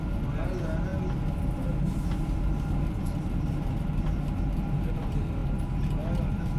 Bur Dubai - Dubai - United Arab Emirates - Dubai Metro - Heading Khalid Bin Al Waleed Station
Interior recording inside the metro cabin, from the Karama Station to one near Burjuman Center.